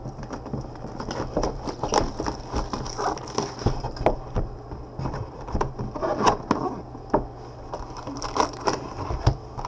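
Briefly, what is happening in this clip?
Gloved hands opening a 2017 Illusions football trading-card box and handling the card packs: irregular cardboard clicks, taps and crinkling of pack wrappers, over a steady low hum.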